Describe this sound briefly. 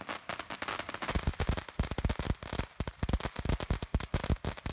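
Ground fireworks fountain spraying sparks with a dense, continuous crackle and hiss.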